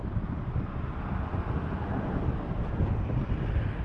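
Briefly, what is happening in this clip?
Wind buffeting a GoPro's microphone on a city street, with road traffic going by.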